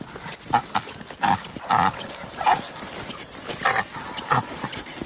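A leashed hunting dog panting and huffing close by, mixed with hurried footsteps on a dirt woodland trail: a string of short, irregular puffs and steps about one or two a second, loudest around one and a half seconds in.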